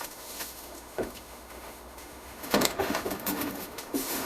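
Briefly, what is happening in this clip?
Plastic drop-in pickup bed liner being wrestled out of the truck bed and lifted: irregular scraping and sharp knocks of the plastic against the truck.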